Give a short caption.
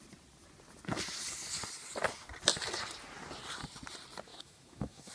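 Coloring strokes scratching on paper. The scratching comes in short scattered bursts.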